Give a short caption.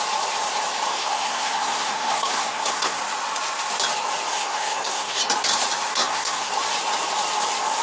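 Shrimp fried rice sizzling in a wok, with a metal ladle scraping and clanking against the pan as it is stirred and tossed. The sizzle is steady.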